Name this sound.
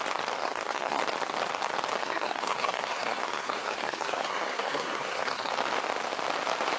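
rain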